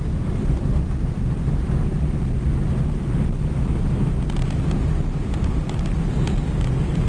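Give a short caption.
Airbus A380 cabin noise on the landing rollout, heard from the upper deck: a steady low rumble from the engines and the runway, with a few faint clicks.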